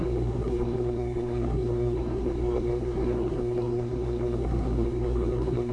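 Electric pottery wheel running with a steady motor hum.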